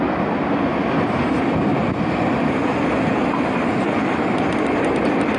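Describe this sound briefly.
NS VIRM double-deck electric train rolling past, its wheels and running gear making a steady rumble that slowly grows louder.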